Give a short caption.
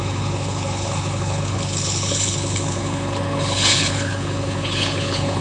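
JCB 3DX backhoe loader's diesel engine running steadily under load while the backhoe works.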